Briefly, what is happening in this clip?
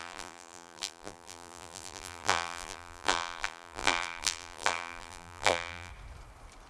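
Axe blows splitting firewood on a log chopping block.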